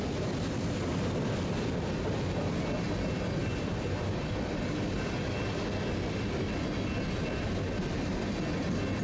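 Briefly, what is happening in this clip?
BNSF covered hopper cars of a grain train rolling past close by: a steady rumble and clatter of steel wheels on the rails. A faint, steady high tone sits above it.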